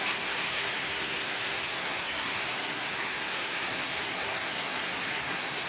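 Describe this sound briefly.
Heavy rain falling, a steady, even hiss that holds the same level throughout.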